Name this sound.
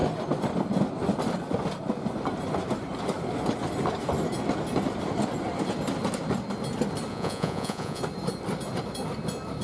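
steam train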